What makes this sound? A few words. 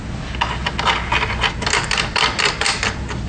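nut and washers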